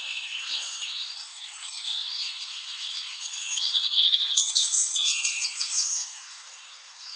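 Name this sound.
finch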